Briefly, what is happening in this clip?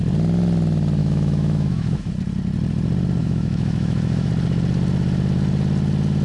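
Yamaha YZF-R1's crossplane inline-four engine through a MIVV carbon exhaust, heard from the rider's seat at low road speed.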